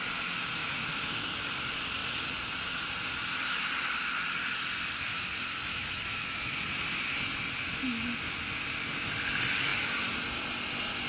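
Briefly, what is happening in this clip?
Motorcycle riding along a road: steady engine and wind noise as heard from a camera mounted on the bike.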